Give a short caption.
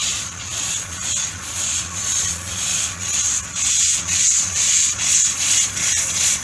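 Miniature steam locomotive working.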